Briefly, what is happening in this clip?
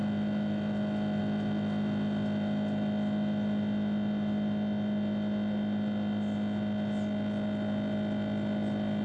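Cabin noise of an Airbus A330-300 in its climb after takeoff: its Rolls-Royce Trent 700 turbofans give a steady loud drone with a strong low hum and several steady higher tones over a constant rush.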